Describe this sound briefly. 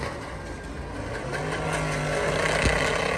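Pickup truck doing doughnuts in a burnout: the engine revs hard, its pitch climbing and falling repeatedly as the rear tyres spin and smoke on the pavement. The noise swells and eases several times.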